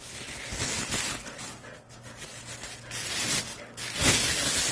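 Soft rustling and crinkling handling noise in several stretches, loudest near the end.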